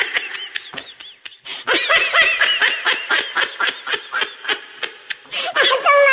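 High-pitched laughter. A short run of laughs, a brief pause, then a long quick run of laughs, about four or five a second, ending in one long, high, held laugh near the end.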